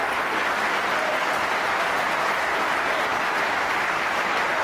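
Snooker audience applauding steadily after a shot.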